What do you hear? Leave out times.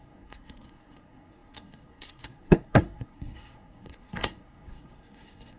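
Trading cards and a clear plastic card holder being handled: soft rustling and small clicks.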